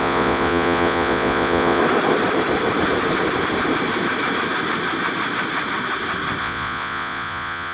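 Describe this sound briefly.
Pressurised gas venting from an air conditioner's refrigerant lines through the service hoses.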